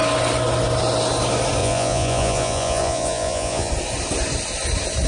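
Pool equipment running: a steady electric motor hum from the pool pump, slowly fading as the distance grows.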